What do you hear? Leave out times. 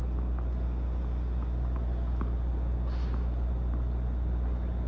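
Steady low hum of court ambience.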